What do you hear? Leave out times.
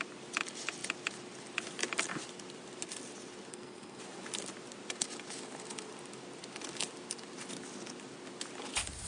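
Clear plastic binder sleeves crinkling and rustling as photocards are handled and slid into their pockets, with scattered sharp clicks and taps.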